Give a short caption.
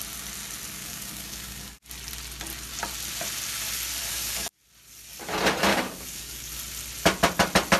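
Food sizzling as it fries in oil in a pan, with a spoon scraping and stirring in runs of quick strokes a few times. The sizzle breaks off abruptly several times between clips.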